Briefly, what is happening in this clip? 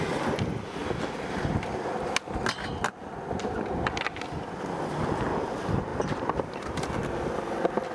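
Skateboard wheels rolling on smooth concrete with a steady rumble. Sharp clacks of the board come several times.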